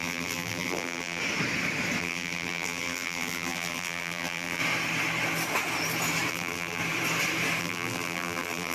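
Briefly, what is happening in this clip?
Wire straightening-and-cutting machine running on galvanised wire, drawing it off the coil: a steady metallic rattle with a high whine, and occasional sharp clicks.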